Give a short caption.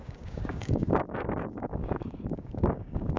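Wind buffeting the microphone.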